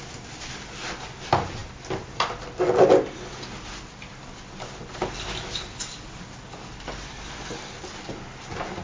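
Scattered knocks, clicks and rustling of someone putting on shoes and handling things in a small hallway. The loudest is a brief scrape about three seconds in.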